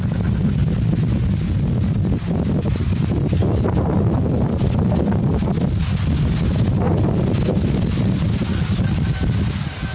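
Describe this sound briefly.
Wind buffeting the camera microphone.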